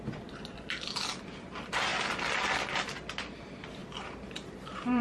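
Cool Ranch tortilla chip crunching as it is bitten and chewed. There is one sharp crack about a second in, then a loud stretch of crunching from about two to three seconds in.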